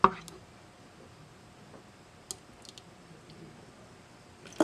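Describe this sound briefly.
Thick BBQ sauce plopping and squishing through a plastic canning funnel into a glass mason jar, in a few separate bursts with light clicks between them.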